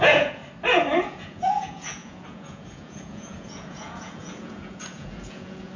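Phu Quoc Ridgeback dogs giving two loud yelps about half a second apart, the second falling in pitch, then a short high whine.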